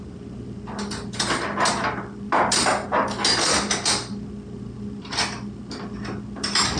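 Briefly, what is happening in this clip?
Items clattering and clinking in an open wooden kitchen drawer as it is rummaged through by hand, in uneven bursts of sharp clicks.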